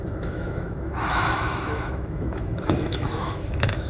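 A person's breathy gasp or exhale about a second in, while eating, followed by a few sharp clicks of a plastic takeaway tray and spoon being set down on a table near the end.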